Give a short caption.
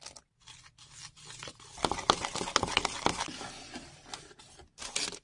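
Plastic spatula scraping across a small metal baking pan to lift off baked pretzels, with clicks where it catches.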